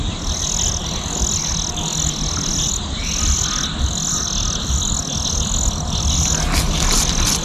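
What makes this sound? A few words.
animal call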